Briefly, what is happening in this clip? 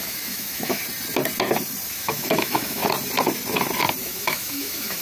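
Irregular clicks and knocks of a screwdriver and hands working on the plastic motor housing and guard of an Arno desk fan while it is cleaned.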